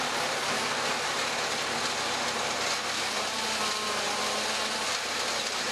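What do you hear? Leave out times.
Bandit hand-fed wood chipper running: a loud, steady engine-and-drum drone.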